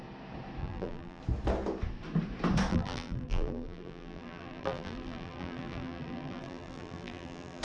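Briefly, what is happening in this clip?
A string of irregular knocks and bumps from doors and a handheld Nerf blaster being moved about.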